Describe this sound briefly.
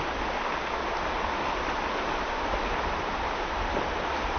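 Steady rush of flowing stream water, with a low rumble underneath.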